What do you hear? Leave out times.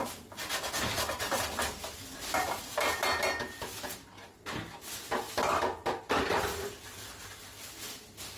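Cucumber being grated by hand on a metal grater.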